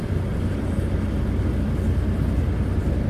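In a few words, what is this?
bus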